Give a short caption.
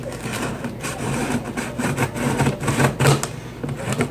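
Scissors cutting open the taped seam of a cardboard shipping box: irregular clicks and scrapes of the blades on tape and cardboard, with a few sharper snaps.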